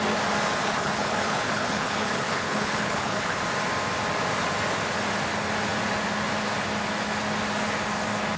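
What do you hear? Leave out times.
Claas Lexion 8800 combine harvester running steadily while harvesting wheat: a constant engine and threshing drone with a steady hum.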